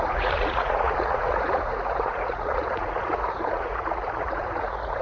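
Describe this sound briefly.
Choppy lake water lapping and splashing in a steady rush.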